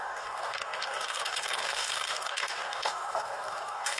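Scattered small plastic clicks and rattles as hands undo the little black plastic nuts holding the NOx sensor module and its wiring harness to the car's underbody, with the sharpest click about two and a half seconds in.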